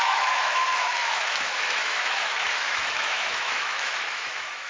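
Studio audience applauding, fading out near the end.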